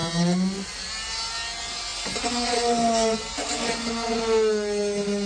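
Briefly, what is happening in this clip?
A variable-speed oscillating multi-tool with a flexible scraper blade, stripping old rubber sound-deadening coating off a car's floor. Its buzzing hum sags in pitch and recovers as the blade is pushed into the coating. It stops briefly several times between passes.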